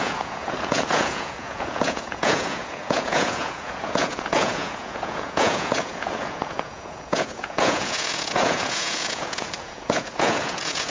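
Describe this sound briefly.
Astra Martian Attack multi-shot firework cake firing.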